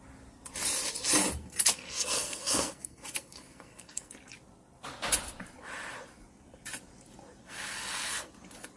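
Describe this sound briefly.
Instant cup noodles being slurped and chewed, in several short noisy slurps with quieter chewing between.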